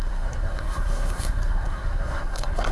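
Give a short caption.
Running noise of a double-decker bus heard inside its upper deck while driving: a steady low engine and road hum, with a few short sharp clicks or rattles from the bodywork.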